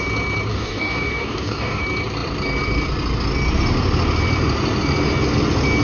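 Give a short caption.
Heavy diesel machinery running.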